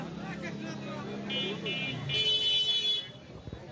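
A vehicle horn honking over market chatter: a short toot about one and a half seconds in, then a louder, longer honk lasting about a second.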